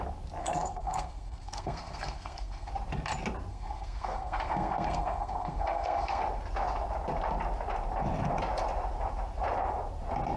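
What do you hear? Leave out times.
HK 416 rifle being loaded by hand: scattered metal clicks and clacks from the magazine and action being worked.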